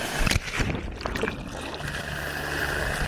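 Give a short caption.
Army helicopter's turbine whine and rotor-wash noise over the sea.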